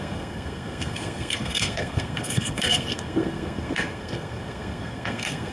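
Sharp clicks and light metallic knocks of a stainless-steel Polaris PWK 1729CA electric kettle's lid being opened and lifted off by hand: a cluster of clicks in the first half, one louder click about four seconds in, and a few more near the end.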